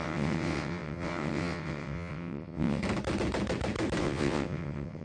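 Turbocharged BMW E36's 2.5-litre M20 straight-six revved hard and repeatedly on the spot. About three seconds in, it breaks into a rapid machine-gun volley of exhaust bangs from the launch-control anti-lag, lasting about two seconds, before the revs fall back.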